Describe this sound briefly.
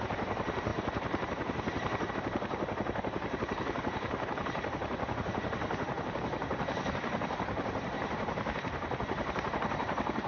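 Boeing Chinook tandem-rotor helicopter hovering with a heavy underslung load: a steady, rapid beat of rotor blades, with a faint high whine running under it.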